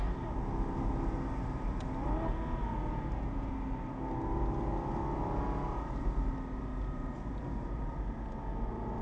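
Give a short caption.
Aston Martin V8 Vantage N400 roadster's V8 engine under way, its note rising and falling with throttle and gear changes.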